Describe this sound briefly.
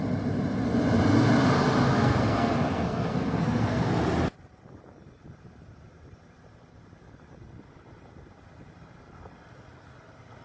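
Off-road four-wheel-drive engines working under load on dirt tracks, revving up and easing off.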